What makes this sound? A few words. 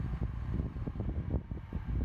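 engine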